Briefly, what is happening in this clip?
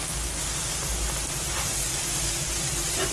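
Noodles and shredded vegetables sizzling in a non-stick wok while being stirred and tossed with a slotted spatula. A steady frying hiss runs under scattered clicks and scrapes of the spatula on the pan.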